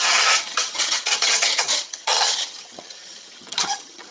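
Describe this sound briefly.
Stone cider mill's runner wheel being pushed round its stone trough, crushing fruit into pulp: irregular crunching and clattering knocks, with a few sharp cracks.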